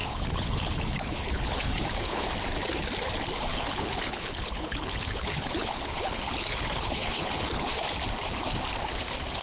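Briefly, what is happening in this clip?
Choppy lake water lapping and splashing against a rocky shore, with steady wind rumbling on the microphone.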